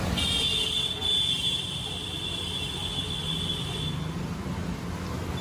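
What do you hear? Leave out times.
Metal spatula stirring and scraping chole on a large flat iron griddle, over a steady low rumble of street traffic.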